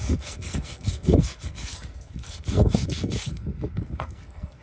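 A cleaver cutting raw pork belly on a wooden chopping block: quick repeated rasping strokes of the blade through the fat and skin, with a few dull knocks against the wood. It eases off in the last second or so.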